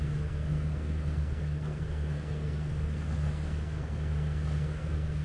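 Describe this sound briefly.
Outboard motor of a Tahoe T16 bowrider running steadily underway, a constant low drone, with a hiss of wind and water rushing past.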